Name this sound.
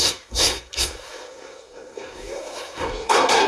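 sandpaper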